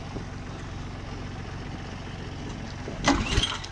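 A Kubota tractor's diesel engine idling steadily. About three seconds in comes a short, loud rattling burst: a pull on the recoil starter of the pressure washer's small gasoline engine.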